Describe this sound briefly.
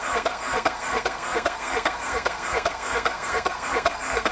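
Toyota 86's starter cranking the engine over and over in a steady, even rhythm without it catching: the engine is failing to start.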